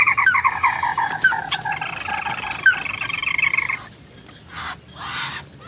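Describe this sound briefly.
A rail or crake calling.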